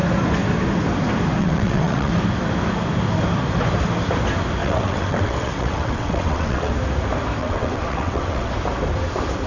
Cologne, Friesenplatz, tram entrance hall - Köln, Friesenplatz, subway entrance hall
Recorded july 4th, 2008.
project: "hasenbrot - a private sound diary"
6 July 2008, ~16:00